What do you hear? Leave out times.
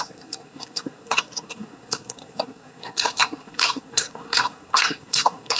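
A man chewing food with his mouth open: quiet, wet smacking and clicking in quick, irregular succession. This is the noisy open-mouthed chewing that listeners call kucha-kucha.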